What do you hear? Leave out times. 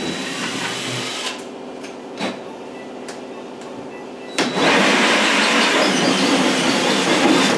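Cordless drill driving a 6-inch hole saw through a drywall ceiling, run in reverse inside a plastic dust bowl. The drill first runs more quietly with a few clicks.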